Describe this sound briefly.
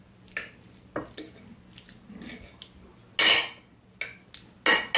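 Metal forks tossing spaghetti in cream sauce on a plate: scattered clinks and scrapes of the forks against the plate.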